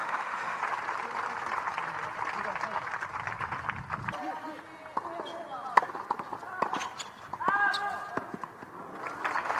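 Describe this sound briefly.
Professional tennis rallies.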